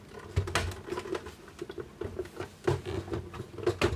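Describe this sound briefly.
Irregular plastic and metal clicks and knocks as the Agilent E3646A bench power supply's sheet-metal cover and moulded plastic end bezel are pushed and seated by hand.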